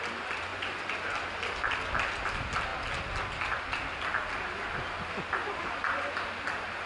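Scattered applause from a ringside crowd: irregular handclaps, loosest in the first half, over a low steady rumble.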